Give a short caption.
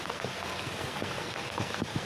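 Steady rain falling.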